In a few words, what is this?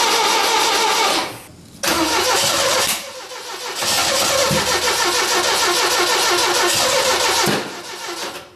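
car engine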